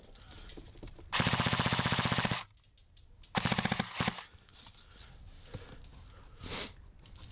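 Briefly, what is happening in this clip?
Three full-auto bursts from an Echo 1 Troy TRX10 airsoft electric gun, each a rapid run of shots.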